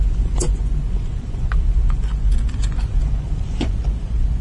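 A few faint, sharp clicks as multimeter test probes and leads are handled and touched to a reference resistor's terminals, the two clearest about half a second in and near the end, over a steady low hum.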